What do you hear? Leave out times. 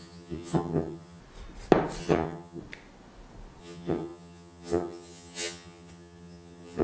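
Kitchen knife cutting the peel off a large jicama, about ten short slicing strokes at uneven intervals.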